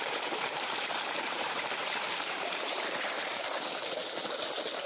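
Steady rush of water as freshly pulled peanuts in their shells are washed clean of soil.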